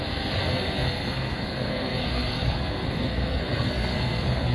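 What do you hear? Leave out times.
Double-stack intermodal container train rolling past at trackside: a steady, loud rumble of steel wheels on the rails under the well cars.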